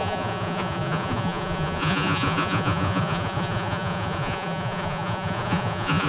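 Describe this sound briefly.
Plastic bag crinkling in three short bursts as a cat paws and noses at it, over a steady low hum.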